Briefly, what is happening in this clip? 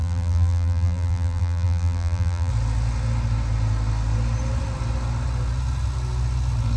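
Small crawler bulldozer's diesel engine running steadily as it pushes soil with its blade, a low, even drone with no break.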